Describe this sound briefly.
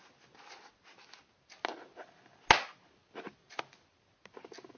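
Scattered small taps, clicks and rubs of handling at a tabletop.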